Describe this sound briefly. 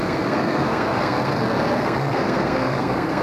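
Boeing 377 Stratocruiser's Pratt & Whitney R-4360 radial piston engines running, a loud, steady drone.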